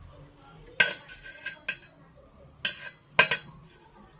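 Steel serving spoon clinking against a steel plate and an aluminium cooking pot as curry is dished out: about four sharp metallic clinks, the loudest about a second in and near three and a half seconds in.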